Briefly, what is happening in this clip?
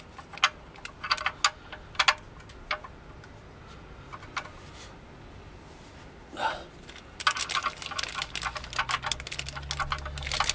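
Hand ratchet wrench clicking in quick bursts of rapid clicks as a bolt is run in and tightened.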